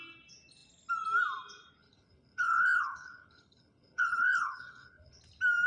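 Male Asian koel calling its two-part 'kuhu', repeated about every one and a half seconds. Each call rises and then drops sharply. Small birds chirp faintly and higher-pitched alongside.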